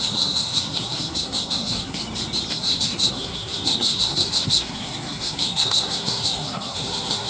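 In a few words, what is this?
animal chorus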